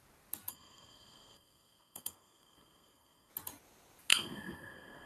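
Three faint double clicks of a computer mouse, about a second and a half apart, then a slightly louder knock about three and a half seconds in with a faint held tone after it that dies away within a second.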